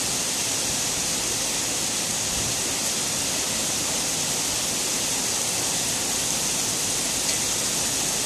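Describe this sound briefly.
Heavy rain pouring down on pavement and foliage, a steady, even hiss that holds at the same level throughout.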